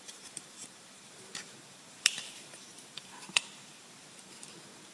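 Small hard-plastic toy parts clicking and tapping as fingers handle and fit them, a few light clicks with two sharper ones about two and three seconds in, over near silence.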